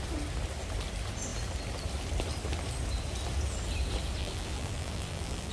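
Light rain falling, with a few faint short bird chirps over a low rumble.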